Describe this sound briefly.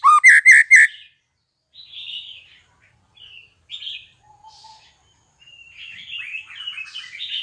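Young male white-rumped shama, just out of its speckled juvenile plumage, singing in short, varied chirps and whistles.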